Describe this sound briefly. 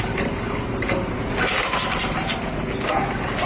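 Irregular knocks and clicks of hands working on an old gasoline generator's engine and steel frame, about nine in all.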